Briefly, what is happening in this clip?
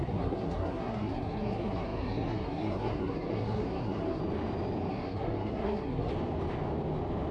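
Mine-train roller coaster running along its track: a steady, loud rumble and clatter of the train's wheels and cars.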